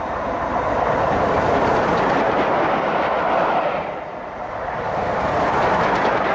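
LMS Stanier Black Five 4-6-0 steam locomotive No. 44932 running through with a coach: a loud, steady rush of wheels on the rails with some clickety-clack. It swells as the train passes, dips briefly about halfway and swells again.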